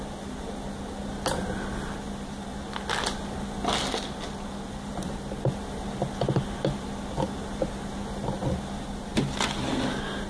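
Light, scattered clicks and taps of small plastic toy figures and packaging being handled on a wooden tabletop, over a faint steady hum.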